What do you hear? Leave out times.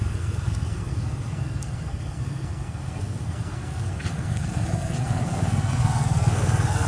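A steady low engine rumble, like a motor vehicle idling or running nearby.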